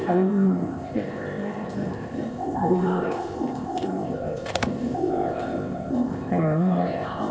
Newport, Isle of Wight, UK - cafe noise with piano
arts centre cafe, piano playing, conversation and crockery